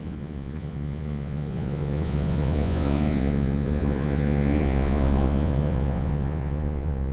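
A motor vehicle's engine running, growing louder to a peak past the middle and then fading, with its pitch shifting as it goes.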